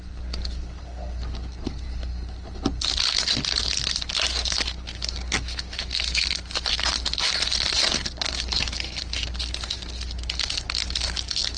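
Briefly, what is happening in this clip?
Foil wrapper of a trading card pack being crinkled and torn open by hand.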